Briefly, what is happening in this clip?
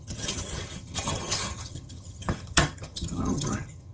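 Box cutter slicing the packing tape on a cardboard shipping box: irregular scraping and ticking of blade and cardboard.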